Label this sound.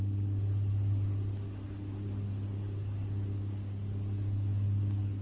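hum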